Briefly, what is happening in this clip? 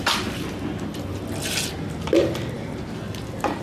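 Mustard seeds spluttering in hot sesame oil in an iron kadai: scattered irregular pops and crackles.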